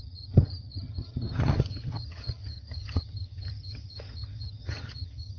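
Insects chirping in a steady, rapid pulse, with scattered footsteps and knocks on a paved path; the loudest is a sharp thump just over half a second in.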